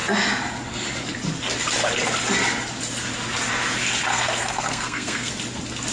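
Water sloshing and dripping in a plastic basin as a red bristled scrubbing pad is dunked, rinsed and squeezed out, in a few irregular splashes.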